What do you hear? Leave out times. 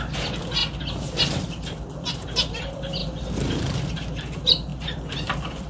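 A mixed flock of small finches, Gouldian and society finches among them, fluttering their wings and giving short, high chirps scattered throughout as they crowd around a handful of seed.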